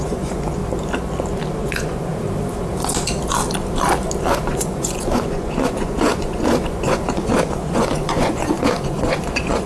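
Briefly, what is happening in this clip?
Close-miked chewing of noodle soup.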